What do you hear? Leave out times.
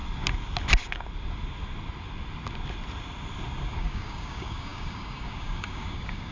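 Whitewater rapids of a mountain river rushing steadily.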